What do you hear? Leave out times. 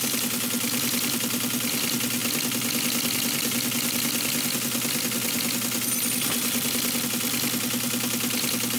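Teletype Model 33 KSR terminal running, giving a steady motor hum with a constant mechanical whir from its drive mechanism.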